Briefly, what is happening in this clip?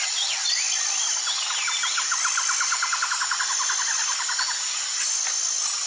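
Outdoor nature ambience.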